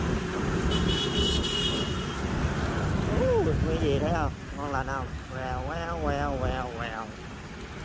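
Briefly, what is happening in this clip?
Steady low wind noise on the microphone and road traffic noise while riding an electric scooter through city streets.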